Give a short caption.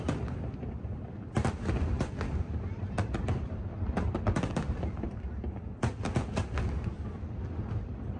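Fireworks going off in a display.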